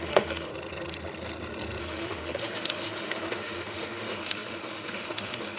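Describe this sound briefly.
Mountain bike rolling over a dirt track: a steady rush of tyre and wind noise with sharp knocks and rattles as the bike hits bumps.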